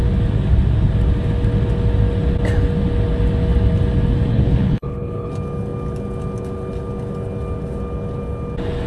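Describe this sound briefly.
Jet airliner's engines running at taxi power, heard from inside the passenger cabin: a steady low noise with a thin, steady whine over it. The sound shifts abruptly several times.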